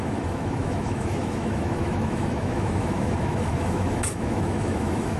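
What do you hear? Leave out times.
Steady low roar of large gas burners under the cooking pots, with a metal spoon scraping and clicking against a steel pot as rice is stirred.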